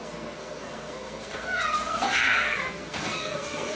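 A cat meowing once: a single drawn-out call about two seconds in, lasting about a second.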